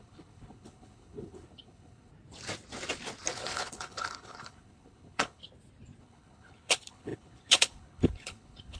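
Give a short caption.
Scattered work-site handling noises.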